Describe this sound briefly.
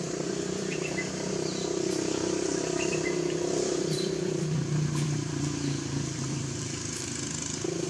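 A motor engine running steadily, its pitch shifting a few times.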